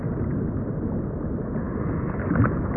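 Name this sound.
river water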